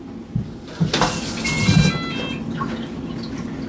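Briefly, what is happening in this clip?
Groceries unpacked from a foil-lined insulated delivery bag: spurts of crinkling foil and plastic packaging, with sharp knocks as items are set down.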